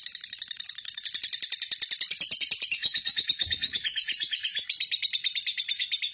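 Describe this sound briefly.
A lovebird singing a long, unbroken run of very fast, high chattering notes.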